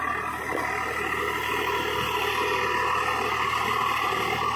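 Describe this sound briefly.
Swaraj 744 FE tractor's diesel engine running steadily under load while its rotavator churns through wet paddy mud.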